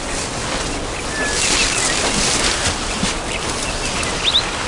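African elephant browsing a speckboom bush: leafy branches rustling and crackling as the trunk pulls at them, loudest about one and a half to two and a half seconds in. Short bird chirps about four and a half seconds in.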